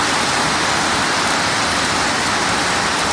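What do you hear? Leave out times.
Heavy rain falling onto a wet road and pavement: a steady, even hiss that does not change.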